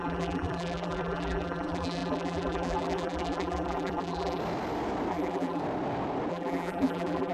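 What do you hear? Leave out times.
New York City subway train running along the track, a steady loud rumble of wheels and running gear.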